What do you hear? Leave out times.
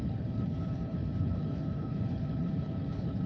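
Steady rumble of a jet airliner's engines and airflow heard inside the cabin in flight.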